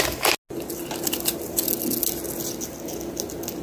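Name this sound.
parrot eating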